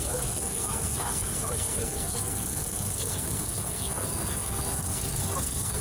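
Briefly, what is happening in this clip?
Crickets or grasshoppers stridulating in a field.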